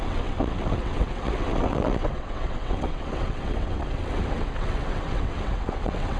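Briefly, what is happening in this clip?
Steady wind buffeting a shirt-pocket microphone on an electric bike moving at speed.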